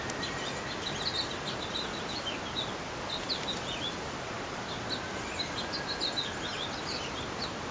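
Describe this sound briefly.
Small songbirds chirping in short, high clusters over a steady outdoor hiss.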